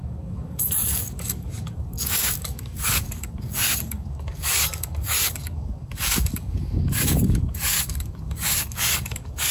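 Hand trigger spray bottle spraying wheel cleaner onto an alloy wheel in quick short squirts, about two a second, with wind rumbling on the microphone underneath.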